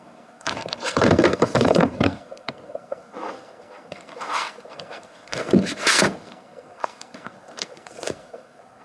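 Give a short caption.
Sheets of nail water-slide decals and plastic storage containers being handled: intermittent rustling, light taps and clacks.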